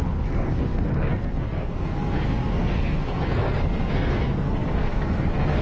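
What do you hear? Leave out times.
Wind buffeting the microphone of a camera on a moving road bike: a loud, steady rumble that changes little throughout.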